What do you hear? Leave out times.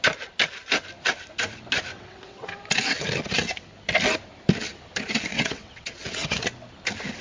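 Hand tool working a wooden column.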